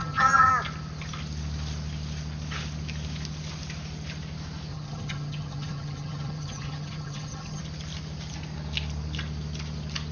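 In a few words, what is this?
animal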